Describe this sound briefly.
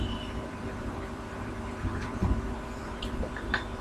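Steady low background rumble and hum, with a few faint knocks and taps as a small aluminium-framed chalkboard is shifted and handled.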